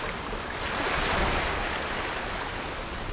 大菓葉漁港, Xiyu Township - Small beach
Small beach, Sound of the waves
Zoom H6+Rode NT4
Penghu County, Xiyu Township, 22 October 2014, 15:12